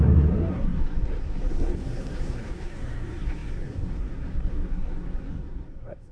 Ship horns of Tallinn harbor
short clip of ship horns
Tallinn, Estonia, 6 July 2011